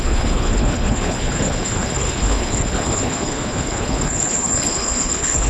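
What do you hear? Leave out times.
Steady outdoor night background noise.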